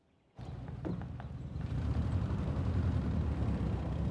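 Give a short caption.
A motor vehicle's engine running steadily with a low rumble.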